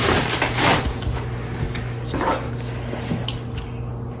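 Protective wrapping sheet being pulled off a couch section in its cardboard box, rustling in several short bursts, loudest in the first second, followed by a couple of light clicks near the end.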